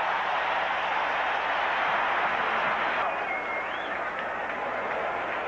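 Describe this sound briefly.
Large football stadium crowd cheering steadily after a touchdown.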